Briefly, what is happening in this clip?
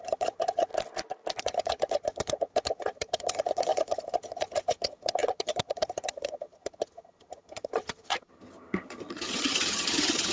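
A blade cutting through a thin plastic container mould around cured mortar, with crackling, scraping and creaking plastic and several loud sharp cracks as the plastic is split and peeled away.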